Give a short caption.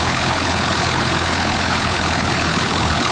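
Tractor engine running steadily, driving a PTO-powered wheat thresher whose drum and fan add a loud, even rushing noise.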